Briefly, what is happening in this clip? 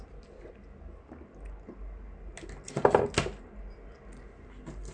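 Irregular plastic clicks and knocks as a blue monk parakeet bites, pushes and tips a small red plastic folding phone stand on a wooden tabletop, with a few louder clatters of the stand against the wood.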